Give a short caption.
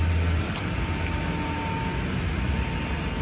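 Steady low rumble and hiss of background noise in a large vehicle storage warehouse.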